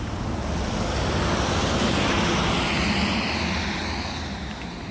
Sound effects > Vehicles
Car accelerating on Hervannan valtaväylä
Car driving sound on a slightly wet road. Recorded outdoors on Hervannan valtaväylä road in Hervanta, Tampere using an iPhone 14 Pro for a university vehicle classification project.